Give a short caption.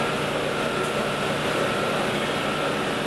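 Steady mechanical hum of room machinery under indistinct background voices.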